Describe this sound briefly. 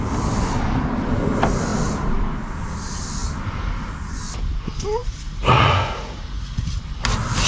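Hard plastic parts of a car's under-dash HVAC housing knocking, clicking and scraping as the evaporator core is wiggled out of the tight space by hand, with a low steady hum underneath for much of the time.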